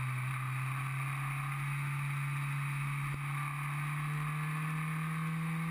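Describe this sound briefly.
Onboard sound of a Formula Vee race car's air-cooled Volkswagen flat-four engine running hard at racing speed.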